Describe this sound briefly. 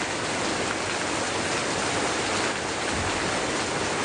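Heavy rain falling steadily and splashing on waterlogged ground, with a stream of runoff pouring off a roof edge.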